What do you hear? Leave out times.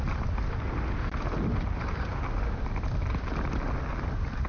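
Wind buffeting the microphone of a camera on a mountain bike at speed, with the bike rattling and knocking over rough trail.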